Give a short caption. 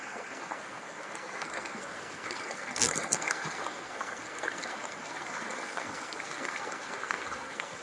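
Shallow, clear stream running over stones: a faint, steady burble of water.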